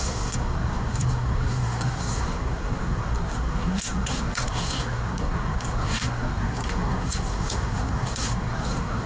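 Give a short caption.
Stiff cardboard pages and pull-tabs of a children's board book handled by hand: scattered sharp clicks and light paper rustles over faint room noise.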